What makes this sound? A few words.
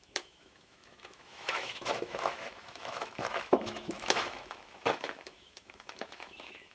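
footsteps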